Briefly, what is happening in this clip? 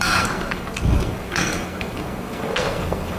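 Close-miked eating.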